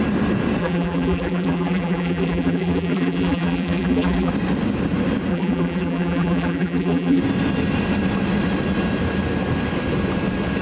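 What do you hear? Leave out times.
Freight train of covered hopper cars rolling past close by: a steady, loud rumble of steel wheels on rail, with a thin steady whine above it.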